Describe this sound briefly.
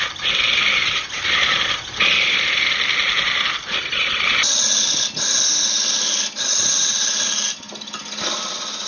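A hand-held chisel cutting into a large wooden blank spinning on a wood lathe.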